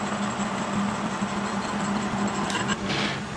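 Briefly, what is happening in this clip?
Kearney & Trecker horizontal milling machine running steadily, its side-milling cutter cutting spline grooves in a Delrin shaft, with a steady hum under the cutting.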